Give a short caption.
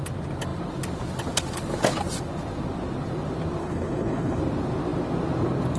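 Car interior road and engine noise as the car pulls away from a stop and picks up speed, the noise rising slowly. Scattered sharp clicks and rattles sound throughout.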